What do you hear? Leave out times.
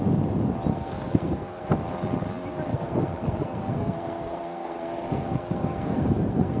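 Radio-controlled scale model of a Ki-84 Hayate fighter in flight, its engine droning steadily with the pitch wavering up and down as the plane turns and passes.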